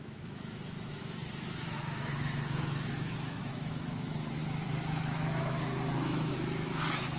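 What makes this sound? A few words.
vehicle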